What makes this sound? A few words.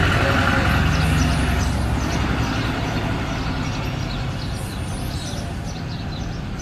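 traffic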